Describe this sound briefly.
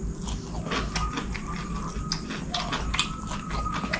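Close-miked chewing of a mouthful of nasi goreng (fried rice), with wet lip-smacking and a run of irregular sharp mouth clicks.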